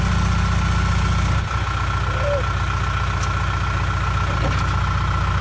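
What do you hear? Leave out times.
John Deere 310G backhoe's four-cylinder diesel engine idling steadily, with a few brief knocks.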